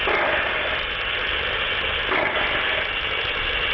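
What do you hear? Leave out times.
DCC sound decoder of an O-scale SNCF 141R model steam locomotive playing through its small speaker.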